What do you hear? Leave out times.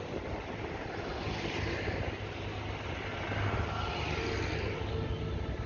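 Tractors and cars driving past one after another, diesel engines running with a steady low rumble that rises and falls as each vehicle goes by.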